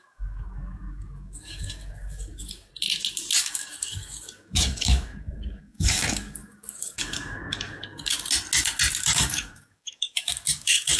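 Crisp crackling and clicking of crumbly puffed-rice bars being handled and set down, a few scattered crackles at first. It thickens into dense crunching in the last few seconds as a utility knife blade cuts into one bar.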